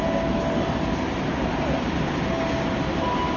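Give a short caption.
GE CC204 diesel-electric locomotive hauling a passenger train through a station, its engine rumble and wheel noise growing steadily louder as it approaches and draws alongside.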